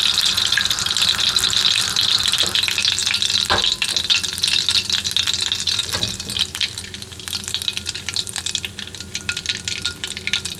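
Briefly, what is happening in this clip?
Butter sizzling and crackling in a small enamel saucepan as it browns into brown butter.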